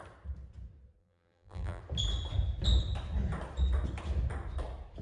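Table tennis rally: the ball clicking and pinging off bats and table every second or so, over low thumps. The sound drops out to silence briefly a little after a second in.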